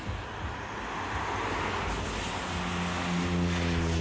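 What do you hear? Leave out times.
Road traffic: a steady rush of passing cars.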